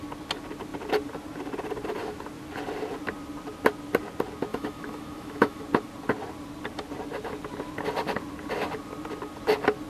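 A camera lens focus ring being turned in small movements, making a faint, irregular chp-chp-chp of sharp clicks, some in quick clusters, over a steady low hum.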